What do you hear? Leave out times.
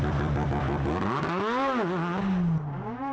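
Rotary engine of a stadium race truck running hard at high, steady revs.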